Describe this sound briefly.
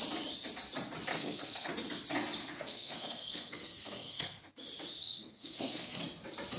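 Young pigeons begging for food.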